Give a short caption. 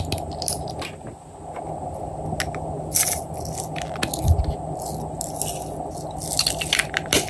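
Small plastic containers being clicked open and shut, and glitter and sequins shaken out of them. A scatter of clicks, rattles and short rustles.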